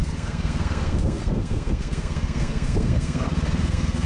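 A motorcycle engine running steadily under a heavy low rumble, with faint voices now and then.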